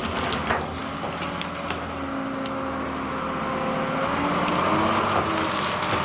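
Front-end wheel loader engine running under load as its bucket shoves through brush and dead logs. Branches snap and crack at the start and about half a second in.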